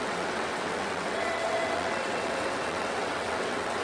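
Inside a Mercedes-Benz Citaro city bus under way: a steady rush of engine and road noise with a low drone, and a few faint high whines that come and go in the middle.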